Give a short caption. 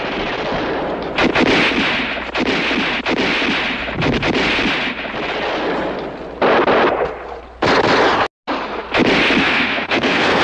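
Heavy gunfire: many shots in rapid, overlapping bursts almost without pause.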